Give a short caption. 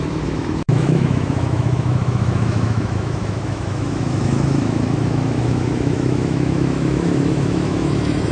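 Outdoor city road traffic.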